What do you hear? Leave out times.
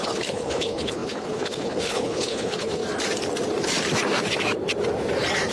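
Ice skate blades scraping and cutting across natural ice in a quick run of irregular strokes, over a steady rushing noise.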